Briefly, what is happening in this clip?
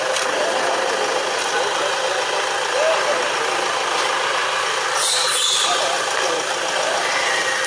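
Steady outdoor background of distant vehicles and faint voices, with a couple of brief sharp clicks.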